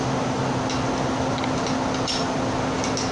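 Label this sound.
rifle parts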